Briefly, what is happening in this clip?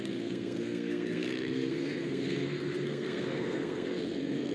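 Ice speedway motorcycles racing around the ice track, several engines overlapping, each rising and falling in pitch as the riders open up on the straights and back off into the turns.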